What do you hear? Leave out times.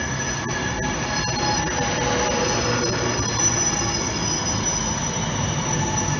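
Passenger train moving slowly past the platform, its wheels squealing on the rails in several steady high-pitched tones over a low rumble.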